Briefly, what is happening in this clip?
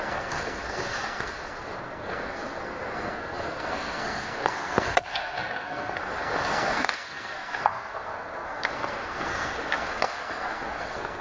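Ice hockey skates scraping and carving on the ice.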